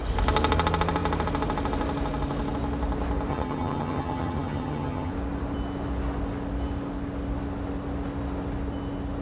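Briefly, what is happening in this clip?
Audi A6 Quattro engine cold-starting in freezing weather.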